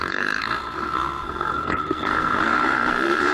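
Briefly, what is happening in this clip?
Motocross bike engine revving hard and easing off over and over, heard up close from on the bike, with a few sharp thumps along the way.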